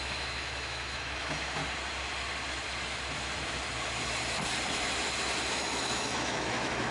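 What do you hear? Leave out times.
KiHa 47 series diesel railcar running into a station.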